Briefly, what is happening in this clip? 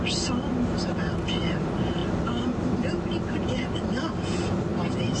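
Steady road and tyre noise inside the cabin of a 2011 VW Tiguan SEL on 18-inch wheels with 50-series tyres, cruising at highway speed. Faint talk runs underneath.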